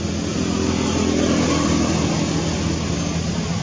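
A motor vehicle driving past on the road, its engine hum getting louder to a peak around the middle and then easing off.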